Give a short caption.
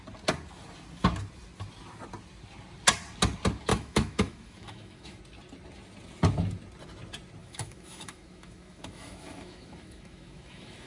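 Hand tools and small parts being handled during work on an old TV: scattered clicks and knocks.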